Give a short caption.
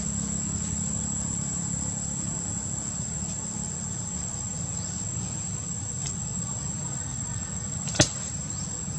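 A steady, high-pitched insect drone over a low background rumble.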